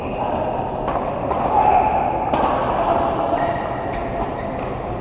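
Sharp racket hits, about five spread through a rally, with short squeaks of court shoes on the floor over the murmur of a sports hall.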